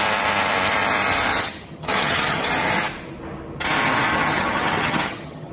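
MIG welder arc laying weld passes on a steel diff housing: three runs of steady crackling sizzle, each one to three seconds long, with short breaks between as the trigger is released.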